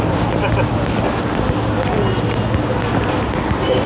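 Footsteps on stone paving, about two steps a second, over the background of people talking in an open street.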